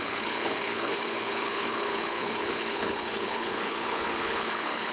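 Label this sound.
power saw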